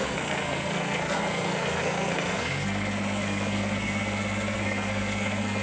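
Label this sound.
tractor engine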